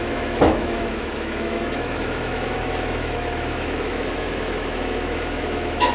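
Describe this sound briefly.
Caterpillar bulldozer's diesel engine running steadily under load, heard from inside the cab as the machine tracks up onto a trailer.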